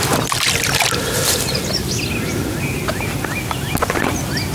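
Light splashing and sloshing of shallow water as a small largemouth bass is let go, with a few short, sharp knocks and clicks spread through it.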